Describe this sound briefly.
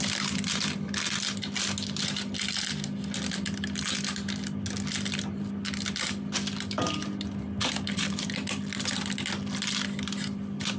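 Silicone spatula spreading and smoothing thick vegetable batter in a parchment-lined baking tray: repeated irregular soft scrapes, with the baking paper crinkling.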